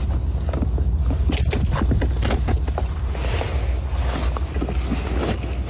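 Rustling, crackling and scattered knocks of people moving about in vegetation, over a steady low rumble.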